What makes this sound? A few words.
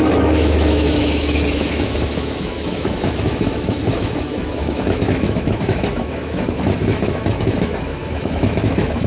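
train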